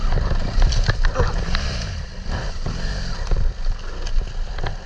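Motorcycle engine revving up and down several times, its pitch rising and falling in short swells, with scattered sharp clicks and knocks.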